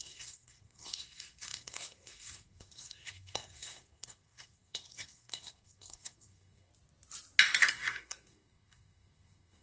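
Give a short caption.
Sticky glossy slime being pulled out of a plastic tray with the fingers and pressed into a glass dish: wet crackling and tearing sounds in irregular bursts.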